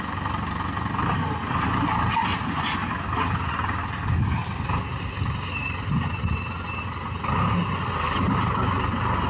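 Farm tractor engine running steadily as it pulls a disc harrow through the field, with a few knocks and clatters between about a half and two and a half seconds in.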